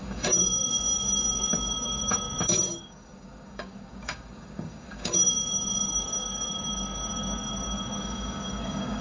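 Elevator hall lantern chime dinging twice, about five seconds apart. Each ding is a clear bell-like tone that rings on and fades slowly. A short rattling clatter falls between them, and a low steady hum runs underneath.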